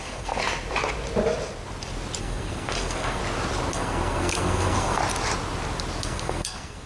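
Small metal clicks and rustling as a thin steel piston ring is worked by hand into the jaws of piston ring pliers, with a soft scraping hiss through the middle that drops away about six and a half seconds in.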